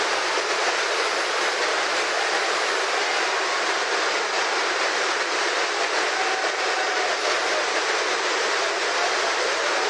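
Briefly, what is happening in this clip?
Heavy rain hissing steadily on the canvas of a large event tent.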